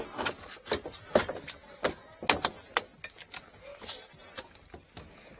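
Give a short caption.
Scattered clicks and knocks of pipe fittings and tools being handled.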